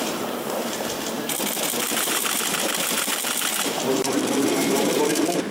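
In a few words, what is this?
camera shutter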